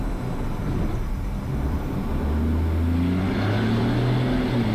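KAMAZ rally truck's diesel engine running hard under load, heard from inside the cab over a haze of drivetrain and cab noise. The engine note strengthens about two seconds in and climbs in pitch soon after.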